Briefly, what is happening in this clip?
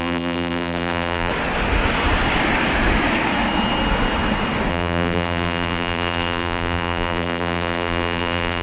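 Boeing 777-200LR's GE90 turbofans running at taxi power, a steady rushing engine noise as the airliner rolls slowly past.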